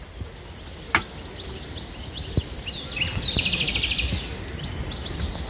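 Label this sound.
birds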